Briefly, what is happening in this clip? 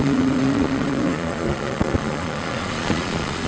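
Road and wind noise from a moving vehicle.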